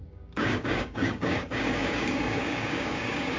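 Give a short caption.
Small electric food chopper running, chopping onion and bell peppers: four quick pulses.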